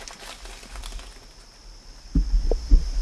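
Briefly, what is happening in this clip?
A deer's hooves pattering faintly through dry leaves and cornstalks as it bolts away after a bow shot.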